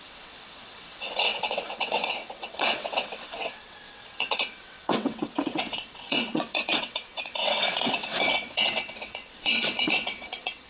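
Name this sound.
glass jar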